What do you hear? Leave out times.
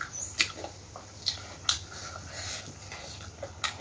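Close-up eating sounds of a person chewing a mouthful of rice and chicken with potato eaten by hand: irregular wet mouth clicks and smacks.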